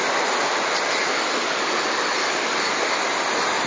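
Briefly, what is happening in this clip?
Mountain river rushing over stones below a wooden bridge, a steady hiss of flowing water.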